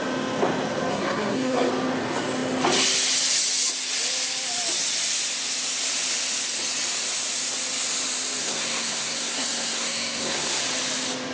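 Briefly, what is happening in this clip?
D51 steam locomotive hissing steam.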